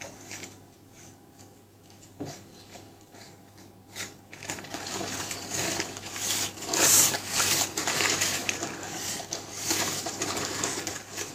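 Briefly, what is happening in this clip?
Baking paper under a sheet of puff pastry crinkling as hands lift it to roll the pastry up. A few faint taps come first.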